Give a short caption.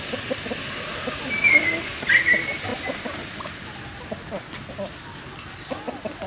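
Chickens clucking.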